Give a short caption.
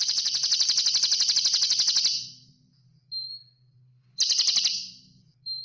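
Songbird-training recording of a small songbird: brief high chirps alternating with loud, fast rolling trills.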